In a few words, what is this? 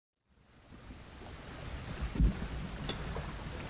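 cricket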